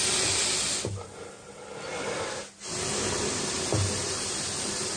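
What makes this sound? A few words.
breathing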